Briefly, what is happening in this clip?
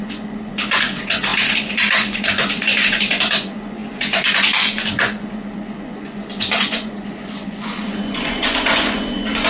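Typing on a computer keyboard: bursts of quick key clicks over a steady low hum.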